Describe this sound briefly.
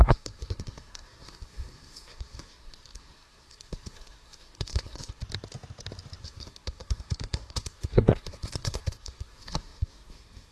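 Computer keyboard typing in short, irregular bursts of keystrokes, fairly faint, with mouse clicks in among them.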